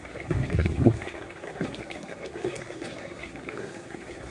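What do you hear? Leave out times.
Thin fish curry boiling in a metal kadai, a steady bubbling simmer.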